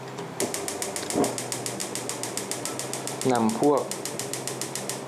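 Gas stove's spark igniter clicking rapidly and evenly while the burner knob is held to light it.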